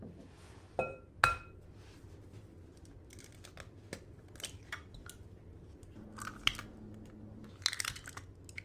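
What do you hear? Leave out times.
Eggs cracked on the rim of a glass mixing bowl.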